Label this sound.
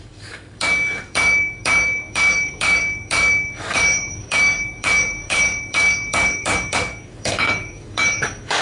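hammer and anvil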